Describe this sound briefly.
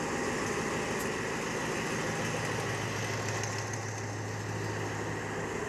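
Passenger coaches of a departing train rolling past on the rails.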